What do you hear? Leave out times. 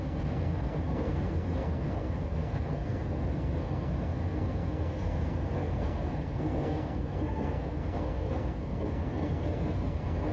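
Running sound of a Hokushin Kyuko 7000-type subway train, set 7055, under way, heard from inside the car: a steady rumble of wheels on rail with scattered faint clicks.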